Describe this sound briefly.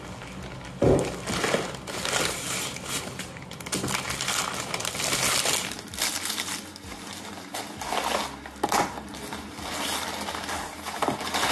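Plastic grocery packaging and shopping bags rustling and crinkling as groceries are unpacked onto a counter, in irregular handfuls. A few sharp knocks as items are set down.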